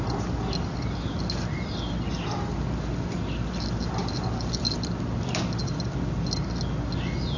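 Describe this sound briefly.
Outdoor background sound.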